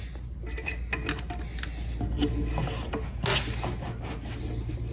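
Hands working a canvas hood's rope around a metal hood bar and onto a rope hook: quiet rubbing and rustling with small scattered clicks, and one sharp click about three and a half seconds in.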